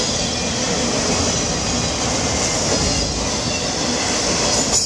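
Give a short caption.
Autorack freight cars rolling past close by: a steady loud rumble of steel wheels on the rails with a high hiss over it, and a few sharper clacks from the wheels at intervals.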